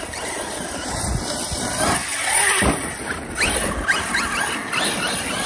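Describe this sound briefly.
Brushless electric motor of an ARRMA Outcast 6S RC truck on 6S LiPo power, whining up in several rising bursts as it is throttled around the ramp, over tyre and dirt noise.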